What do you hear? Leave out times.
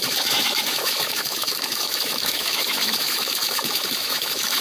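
Tap water gushing steadily from a hose pipe and splashing into a plastic tub of water.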